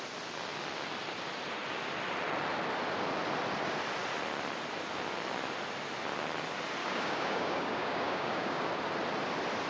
Radio noise and static
I've scanned the radio frequencies with an old radio and recorded with my Tascam DR-05 via the headphone jack. You can hear some weird looping patterns and sound fragments from random radio stations.
buzz, random